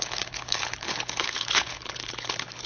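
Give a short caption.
Foil-lined plastic snack bag crinkling as it is handled and pulled open, a dense run of crackles.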